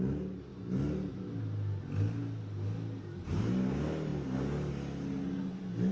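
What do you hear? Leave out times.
A car engine being revved up and down, its pitch rising and falling several times, with voices over it.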